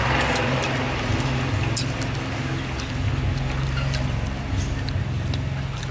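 A steady low rumble on the microphone, with scattered faint clicks of people chewing and handling grilled chicken wings on skewers.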